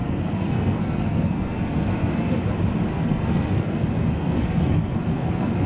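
Steady low rumble inside the passenger cabin of an Airbus A380 on final approach: its Engine Alliance GP7200 engines running at low approach power together with the rush of air past the fuselage.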